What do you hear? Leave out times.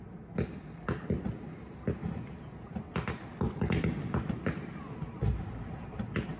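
Fireworks display.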